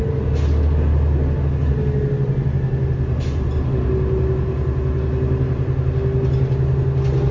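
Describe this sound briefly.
Inside the cabin of a 2007 New Flyer D40LFR transit bus: its Cummins ISL inline-six diesel and Allison B400R transmission running with a loud, steady low drone. A whine above it dips in pitch early on and rises again later, with faint rattles throughout.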